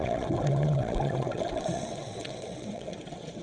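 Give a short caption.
Scuba diver breathing through a regulator, heard underwater.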